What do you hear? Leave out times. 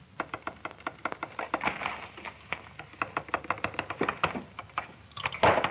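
Telegraph key clicking rapidly and unevenly as Morse code is tapped out.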